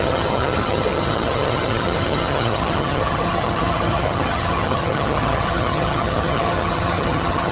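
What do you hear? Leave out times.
Steady Boeing 787-9 cabin noise in flight: a low hum with a few steady tones, heard inside the lavatory.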